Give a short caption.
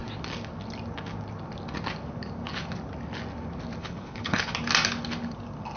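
Close-up chewing of a mouthful of loaded tortilla-chip nachos, with scattered crisp crunches.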